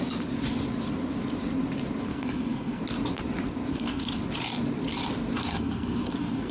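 Golden retriever puppy faintly crunching and chewing a biscuit in short scattered bites, with one sharp click about three seconds in.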